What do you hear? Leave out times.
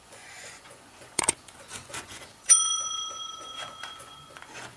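A knife cuts through crumbly shortcrust cake with faint scraping and two sharp clicks.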